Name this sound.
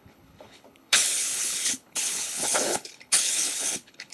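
spray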